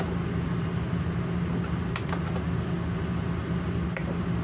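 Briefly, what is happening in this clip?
A steady machine hum.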